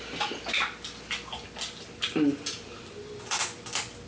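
Wet eating sounds from a seafood boil: a string of irregular lip smacks, slurps and sucks as sauce is sucked off fingers and crab legs.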